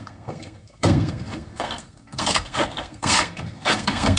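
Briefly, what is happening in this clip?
A series of irregular knocks and clatters, about a dozen, with quieter scraping and rustling between them.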